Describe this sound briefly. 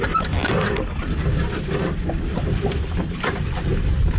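Horse's hooves clip-clopping on a paved path as it pulls a jaunting car, over a steady low rumble of the cart rolling along.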